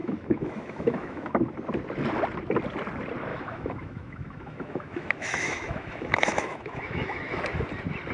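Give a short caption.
Water lapping and splashing against a kayak's hull, with scattered small clicks and knocks throughout.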